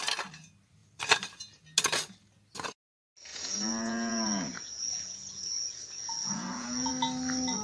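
A hoe chopping into stony soil, about five sharp strikes. After a cut, cattle moo twice, with a steady high insect buzz behind them.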